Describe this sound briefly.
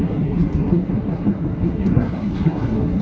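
Passenger train running along the track: a loud, steady rumble with a constant hum and a few light clicks of the wheels over the rails.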